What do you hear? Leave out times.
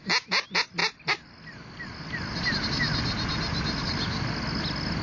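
Hand-blown teal duck call sounding a hen blue-winged teal's quack: a quick run of about six sharp quacks.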